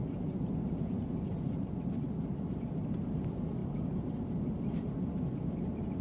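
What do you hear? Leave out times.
Steady airliner cabin noise in flight: an even, low rumble of engines and airflow that does not change.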